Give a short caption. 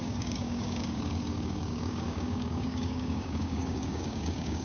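An engine idling steadily, holding an even pitch with no revving.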